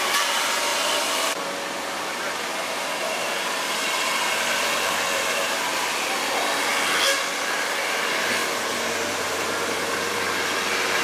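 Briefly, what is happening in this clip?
Hiteco 20 kW spindle of a gantry 5-axis CNC router milling a foam boat hull mould: a steady high-pitched whine from the spinning cutter over a hiss of foam being cut.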